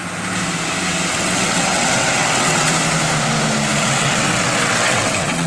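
Suzuki off-road 4x4's engine running hard at high revs as it climbs a steep dirt slope under load, its pitch shifting up about halfway through and the revs falling away right at the end.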